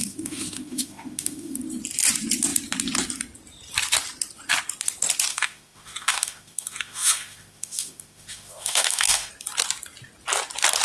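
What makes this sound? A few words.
packaging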